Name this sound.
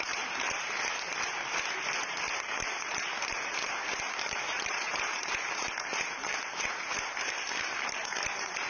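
applause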